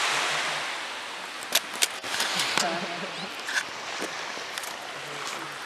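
Gentle surf washing on a sandy beach, a steady hiss that is loudest in the first second and then eases off, with a few sharp clicks and faint distant voices.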